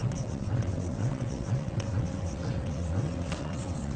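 Chalk scratching on a blackboard as words are written by hand, with a couple of sharper ticks of the chalk against the board, about two seconds in and near the end.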